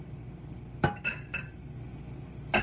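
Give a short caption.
Metal kitchen utensils and cookware clinking: a quick run of three sharp clinks.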